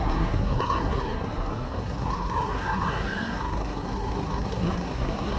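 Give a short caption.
Go-kart engine running hard.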